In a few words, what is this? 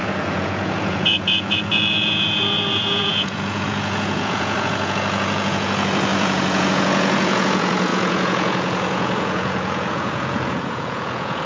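tractor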